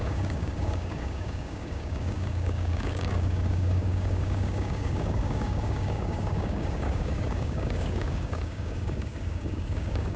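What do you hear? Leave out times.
2005 BMW R1200GS's air/oil-cooled flat-twin engine running at low road speed, a steady low engine note that eases off briefly a couple of times.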